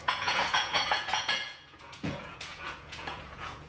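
Ceramic dishes clattering in a cupboard as a bowl is pulled out, a rattling run of knocks and ringing for over a second, then one sharper knock about two seconds in.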